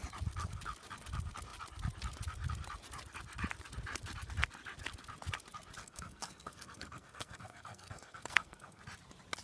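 Staffordshire bull terrier panting in quick, even breaths. Faint sharp ticks come throughout, with dull low thumps over the first half.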